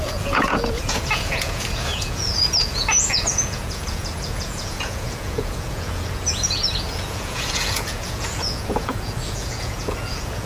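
Wooden sticks and planks knocking as they are set down and fitted, with a small bird chirping in two short runs, about two seconds in and again about six seconds in.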